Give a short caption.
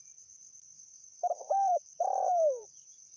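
Spotted dove cooing.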